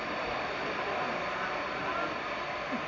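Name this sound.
clapping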